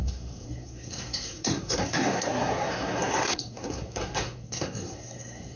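Tableware handling: a hard plastic takeout tray and a fork knock and scrape on a plate and table. There are a few sharp clicks, with a scraping, rustling stretch of about a second and a half in the middle.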